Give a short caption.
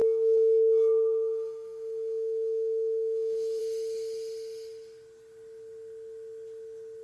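Frosted crystal singing bowl tuned to A, sung by circling a wooden wand around its rim: one steady, pure tone that swells and dips slightly with each pass of the wand.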